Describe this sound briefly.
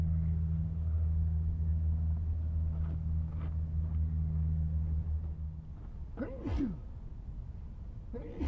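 Case 1190 tractor's engine running at a steady speed.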